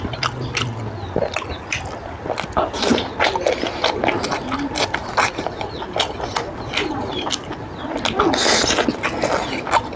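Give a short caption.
Close-miked mukbang eating: a person chewing and smacking on fried fish and oily curry with rice, a dense run of wet mouth clicks and bites.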